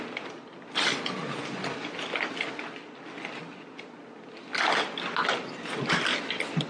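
Chip bags crinkling and rustling in a hand-held cardboard box, in a few irregular bouts: one starting about half a second in, and the loudest about four and a half seconds in.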